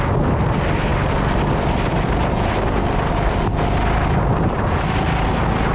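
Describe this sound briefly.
Go-kart engine running hard, its pitch rising and falling, with wind buffeting the microphone.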